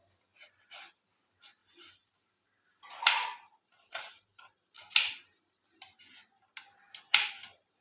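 Knife chopping a tomato on a plate: a series of separate cuts, each a short click of the blade through the flesh and onto the plate, the loudest about three, five and seven seconds in.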